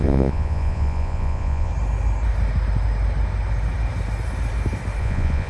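Trains at a rail yard: a General Electric diesel locomotive's steady low rumble mixed with the rolling noise of a passing passenger train, louder in the first half second and then even.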